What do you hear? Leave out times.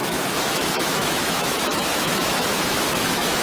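Steady rush of a swollen river in flood.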